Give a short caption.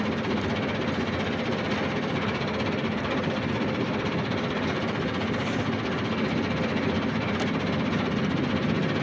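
An engine running steadily at an even speed, with no revving and no breaks.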